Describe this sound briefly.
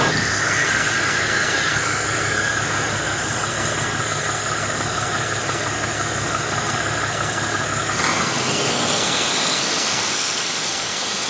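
A 2011 Cummins ISX12 inline-six diesel engine running steadily on a test run.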